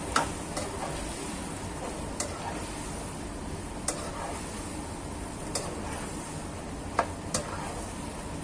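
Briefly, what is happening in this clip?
Celery sizzling in a hot wok as it is stir-fried.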